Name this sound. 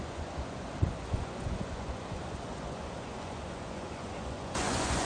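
rushing water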